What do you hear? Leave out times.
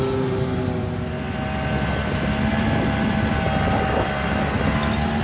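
Snowmobile engine running at a steady cruising speed, heard from aboard the sled, its pitch wavering slightly with the throttle.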